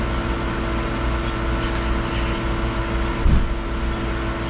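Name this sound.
machine hum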